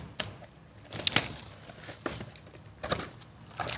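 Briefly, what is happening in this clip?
Cardboard trading-card box being opened by hand and its wrapped card packs pulled out: a string of short crinkles, scrapes and small tearing sounds.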